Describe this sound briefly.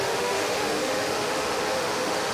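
Rolls-Royce Pegasus turbofan of a two-seat Royal Navy Harrier jump-jet running hard.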